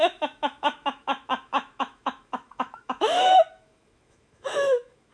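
A person laughing hard in a rapid, even run of short 'ha' pulses, about five a second. The run breaks off about three seconds in into one longer drawn-out laugh, and a short laugh comes near the end.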